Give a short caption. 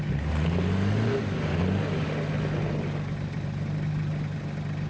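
Engine of a four-wheel-drive van climbing out of a snowy roadside ditch.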